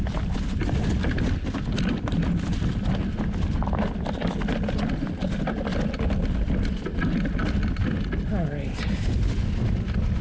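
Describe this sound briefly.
Rigid Surly Krampus mountain bike rolling down a rocky, leaf-strewn trail. Its fat knobby tyres crunch over dry leaves and loose stones, and the unsuspended bike rattles with many quick knocks, over a steady low rumble of wind on the camera microphone.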